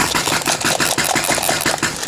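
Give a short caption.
Airsoft rifle firing full-auto.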